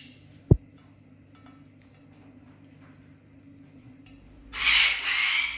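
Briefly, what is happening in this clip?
A male Eclectus parrot giving two harsh, rasping screeches.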